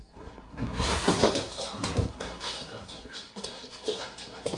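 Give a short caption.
Alaskan Malamute puppy whining and vocalizing in repeated irregular outbursts.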